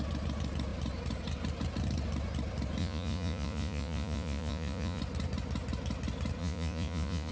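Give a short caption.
DIY mini tractor running the toy grape juicer by a rubber-band belt: a rapid, even chugging like a small engine idling, over a low hum.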